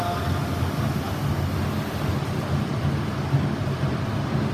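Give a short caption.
E6 series Komachi shinkansen pulling out of the platform, its motors and wheels making a steady low rumble.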